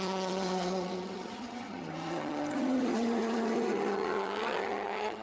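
Turbocharged 1.5-litre TAG-Porsche V6 of a McLaren MP4/3 Formula 1 car at racing speed. Its engine note falls in pitch as it passes and fades, then about two and a half seconds in it climbs sharply as the car accelerates again.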